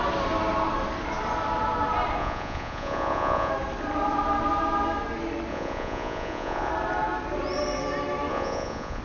Prva gimnazija, Maribor, Slovenia - school choir, fountain, swallows, passers-by, cars
10 May, 11:15